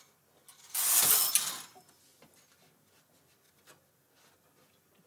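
The knit (K) carriage of a KH585 push-button knitting machine sliding across the needle bed to knit two rows: two rasping mechanical passes, the second starting about half a second in. A few faint clicks follow.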